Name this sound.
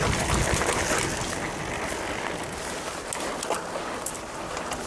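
mountain bike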